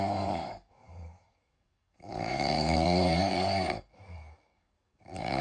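A sleeping newborn kitten snoring: three long snores, each followed by a short, softer breath.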